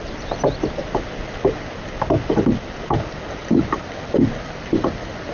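Choppy river water slapping against a plastic kayak hull: short, irregular low knocks, about two a second, over a faint wash of water.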